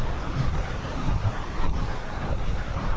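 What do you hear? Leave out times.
Wind buffeting the camera microphone.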